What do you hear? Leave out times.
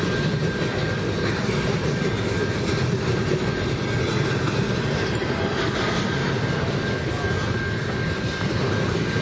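Double-stack intermodal well cars of a CN freight train rolling past close by: a loud, steady rumble of steel wheels on rail, with a faint high steady whine through much of it.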